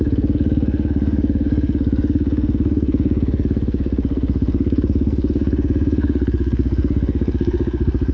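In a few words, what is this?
dirt bike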